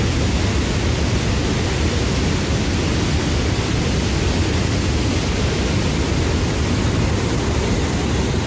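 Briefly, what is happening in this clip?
Turbulent, foaming muddy water churning and rushing: a loud, steady, unbroken rush of water, heaviest in the low range.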